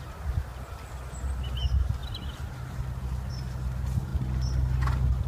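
Low wind rumble on the microphone, with a few faint bird chirps about one and a half to two seconds in.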